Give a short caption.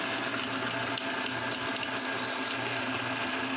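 Motor-driven meat grinder running steadily with a constant hum while candies are fed in and ground into crumbs.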